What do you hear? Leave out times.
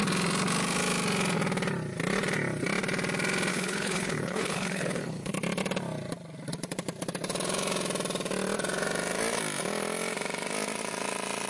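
Yamaha Jupiter Z single-cylinder four-stroke motorcycle running with the silencer insert removed from its exhaust, giving a raspy "engker-engker" note.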